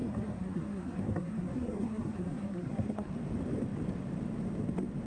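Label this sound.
rumble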